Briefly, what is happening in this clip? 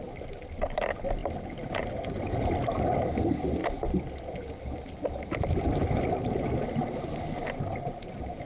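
Muffled underwater sound picked up through an action camera's housing: a low rushing of water, with sharp clicks now and then, several in quick pairs.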